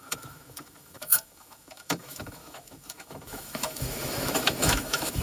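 A sharp plastic click about a second in, as a wiring-harness connector is plugged into the back of a car head unit. About halfway through it gives way to scraping and knocking as the head unit's metal case is pushed back into the plastic dash opening.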